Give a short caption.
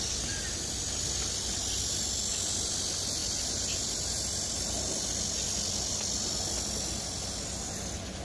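Insects singing.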